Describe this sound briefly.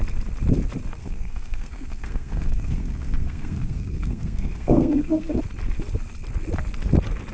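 Giant Trance full-suspension mountain bike ridden down a rough dirt trail: a continuous rumble of tyres and suspension over the ground, with frequent irregular knocks from bumps.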